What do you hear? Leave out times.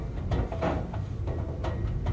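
Sheet-metal zone damper and ductwork clanking, scraping and rattling as they are worked by hand, with irregular knocks and short metallic scrapes over a steady low hum.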